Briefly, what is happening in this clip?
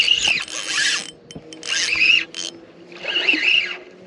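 Short irregular splashes and rustles while a bass is hooked and fought from a boat.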